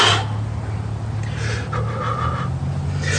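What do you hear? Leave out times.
A man breathing hard with exertion as he strains to bend nails by hand.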